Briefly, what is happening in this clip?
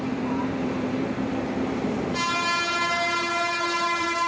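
Indian Railways electric locomotive horn sounding two long blasts over the steady running noise and clatter of a train.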